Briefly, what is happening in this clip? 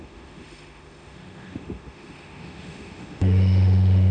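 Floatplane's propeller engine at takeoff power as it runs across the water.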